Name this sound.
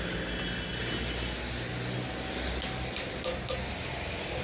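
metal tapping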